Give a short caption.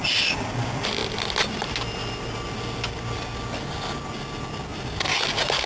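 Low steady hum of a car idling, heard from inside the cabin.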